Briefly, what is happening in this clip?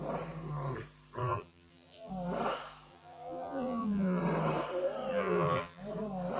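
Lion roaring.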